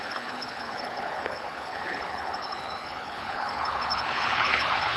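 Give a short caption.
Crickets chirping faintly in a steady, fast, even rhythm.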